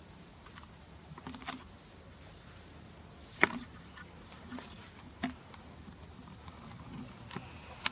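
Forest background with four or five sharp, short clicks or snaps, the loudest about three and a half seconds in.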